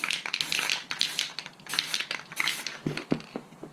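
Aerosol spray-paint can hissing in a string of short bursts as paint is sprayed onto an airsoft rifle, with a couple of knocks about three seconds in, after which it goes quieter.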